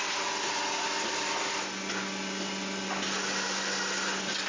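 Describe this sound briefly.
Filotec CNC scoring machine running.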